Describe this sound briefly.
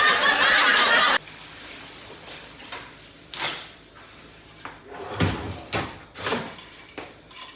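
A small child's crying wail.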